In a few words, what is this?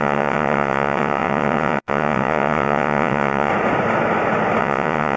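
machine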